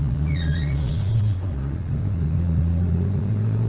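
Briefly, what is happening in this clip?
Vehicle engine running steadily under way, picked up by a hood-mounted camera.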